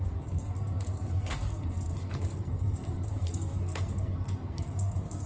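A few light clicks and rattles of a plastic cat wand toy being handled and its two parts fitted together, over a steady low hum.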